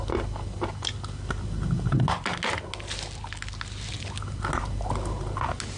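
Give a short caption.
Someone biting and chewing soaked edible clay close to the microphone: a wet crunch of many sharp cracks, in clusters of quick bites with short pauses between.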